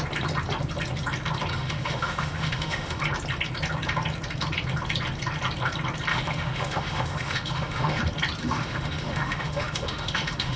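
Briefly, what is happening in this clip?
Steady trickling and dripping of water over a continuous low hum.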